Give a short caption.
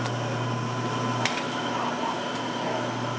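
Electric deli meat slicer's motor humming steadily as its round blade spins through cured meat, with a few sharp clicks and knocks from the carriage and the meat being handled.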